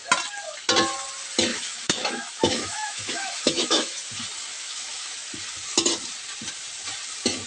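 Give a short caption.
Spatula scraping and knocking against a wok as kangkong (water spinach) is stir-fried, over a steady sizzle of frying oil.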